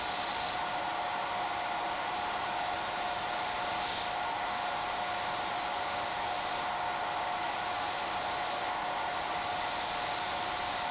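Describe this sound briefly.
Small high-speed rotary tool with a sanding disc running continuously while grinding sperm whale jaw bone: a steady whine over loud hiss.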